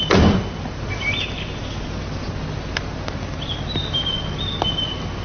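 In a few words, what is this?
bird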